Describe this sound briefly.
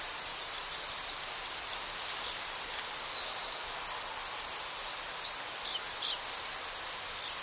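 Cricket chorus: a steady, fast-pulsing high trill, with a soft hiss of wind through tall prairie grass underneath. A few faint, brief high notes break in now and then.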